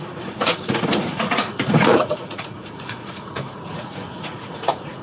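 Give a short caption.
A quick run of clicks and knocks from small objects being handled and set down close to the microphone.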